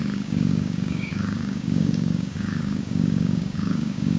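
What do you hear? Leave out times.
A cat purring faintly and steadily.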